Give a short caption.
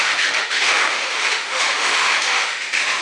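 Latex modelling balloons rubbing and squeaking against each other and the hands as they are twisted into a dragonfly's wings.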